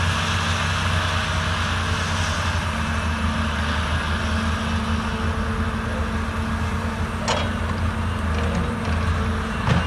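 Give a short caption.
A CAT 320D RR excavator's diesel engine running steadily under working load.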